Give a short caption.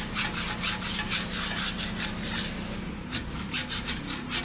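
Rapid, continuous scraping of barnacles off a boat propeller and prop nut, with a steady low hum underneath.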